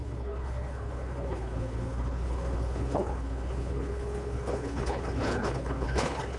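A steady, engine-like truck drone with several held tones that slowly waver. A few sharp knocks come in the second half as soil clods drop into the toy dump truck's plastic bed.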